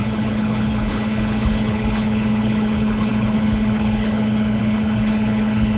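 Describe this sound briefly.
Smash truck's engine and hydraulics running steadily with a strong, constant hum while the boom arm works its spiked compaction drum and lifts it out of the dumpster.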